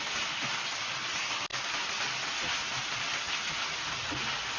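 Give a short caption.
Food frying in hot oil on a tawa.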